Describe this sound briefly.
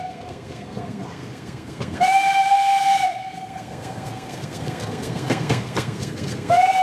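A steam locomotive's whistle gives a short toot.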